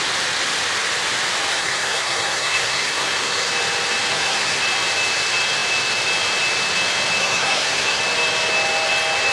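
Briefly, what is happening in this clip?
Several O-gauge three-rail model trains running around the layout: a steady rolling roar of wheels on track, with a thin high whine through most of it and short horn-like toots that come and go several times.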